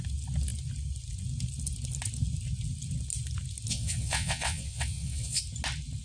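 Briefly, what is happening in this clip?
A wood campfire crackling.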